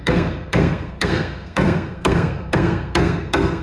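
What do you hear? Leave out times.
Steel hammer driving a spot weld removal chisel into the two sheet-steel skins of a rusty car sill, cutting through the spot welds.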